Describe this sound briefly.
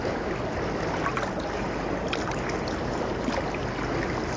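Shallow river water running over rocks in a steady rush, with small splashes now and then.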